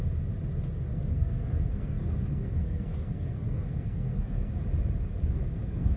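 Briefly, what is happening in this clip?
Steady low rumble of a river boat underway.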